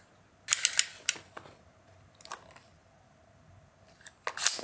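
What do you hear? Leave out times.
Small retractable tape measure being worked over a canvas tote: scattered clicks and short rattling runs as the tape is pulled out and let back in.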